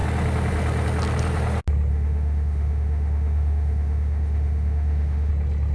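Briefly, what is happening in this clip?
Single-engine light aircraft's engine and propeller running at low power on the ground, heard from inside the cockpit as a loud, steady drone.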